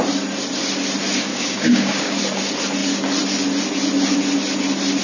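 A felt eraser pad wiping marker off a whiteboard, rubbing back and forth in quick, even strokes. A single brief knock about one and a half seconds in is the loudest moment.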